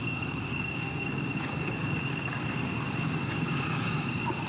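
Insects droning: a faint, steady high-pitched buzz holding one pitch, with a few soft ticks over it.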